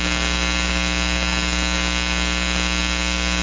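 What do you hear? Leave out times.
Steady electrical mains hum with many even overtones, unchanging in level.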